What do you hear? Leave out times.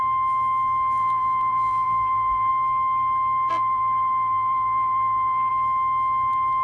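NOAA Weather Radio warning alarm tone: a single loud, steady, high beep.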